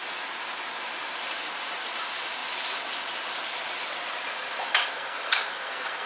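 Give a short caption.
Pot of chicken curry heating on a lit gas burner, not yet boiling: a steady hiss.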